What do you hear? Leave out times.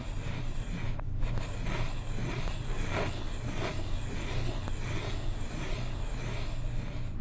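Chalk scribbling round and round on a blackboard, with the sound played in reverse: continuous scratchy rubbing strokes with a few short pauses.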